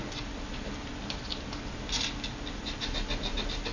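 Sandpaper scrubbing corrosion off the pads of a circuit board, faint. From about two seconds in come quick scratching strokes, several a second.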